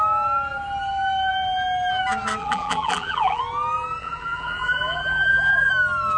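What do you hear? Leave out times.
Several fire truck sirens sounding at once.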